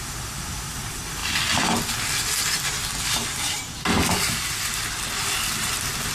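A silicone spatula scraping under a lentil-batter crepe in a nonstick frying pan, then the crepe flipped over and slapping down onto the pan about four seconds in, with faint sizzling of the frying underneath.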